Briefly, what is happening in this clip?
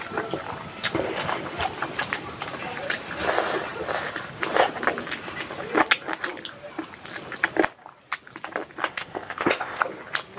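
Close-miked, wet chewing and lip-smacking of a person eating rice and curry by hand, in a dense run of small clicks and squelches.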